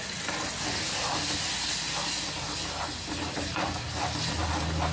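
Raw ground onion-tomato paste sizzling in hot spiced oil in a metal pan, while a metal ladle stirs it, scraping and clicking against the pan a few times.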